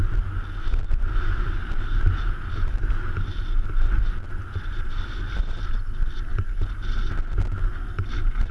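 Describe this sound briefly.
Wind buffeting the microphone of a GoPro on a mountain bike descending a rough dirt and rock trail, over a steady rumble and a constant light rattle from the tyres and bike.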